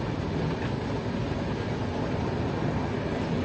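Steady running noise of a moving Indian Railways passenger train, heard from inside a sleeper coach.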